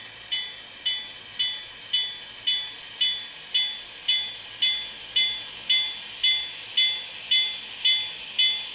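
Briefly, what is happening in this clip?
Sound decoder of an HO scale Union Pacific GTEL gas turbine locomotive model, heard through its small onboard speaker.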